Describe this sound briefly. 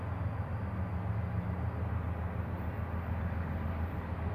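CSX freight train passing.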